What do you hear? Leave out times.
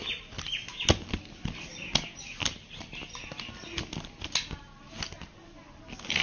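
Plastic action figures and toy blocks handled and set down on a table: faint, irregular light clicks and knocks with rustling between them.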